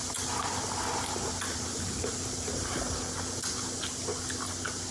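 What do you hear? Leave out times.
Close-miked eating sounds from a seafood boil mukbang: chewing, lip smacks and small clicks and taps of food and fingers, scattered through.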